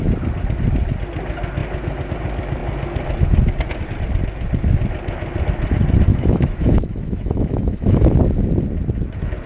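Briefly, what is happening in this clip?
The 5.5 hp JAP 5 engine of a Trusty two-wheeled tractor running, its loudness rising and falling unevenly.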